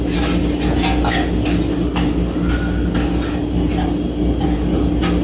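Fingers greasing the cups of a metal muffin tin: faint, irregular rubbing and light clicks of the tin, over a steady hum.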